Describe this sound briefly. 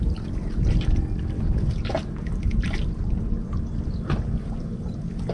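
Seawater lapping and trickling around the bamboo fish pen, with scattered small clicks and splashes over a low, uneven rumble.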